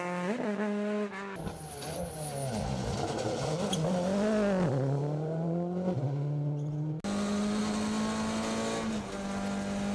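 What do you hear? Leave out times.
Rally cars driven flat out on a stage, one after another: each engine revs high, its pitch climbing through the gears and dropping at every shift or lift-off.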